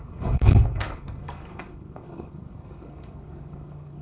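A cat shifting and turning in a fleece bed close to the microphone: rustling and soft bumps, loudest about half a second to a second in, then quieter.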